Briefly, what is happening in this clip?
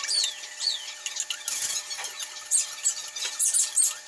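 A knife cutting frozen peaches, the blade squeaking and clicking in short sharp bursts against the icy fruit, with pieces dropping into a plastic blender jar.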